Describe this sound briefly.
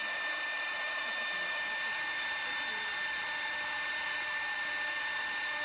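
Mini CNC router's high-speed spindle running with a steady high whine while engraving wood.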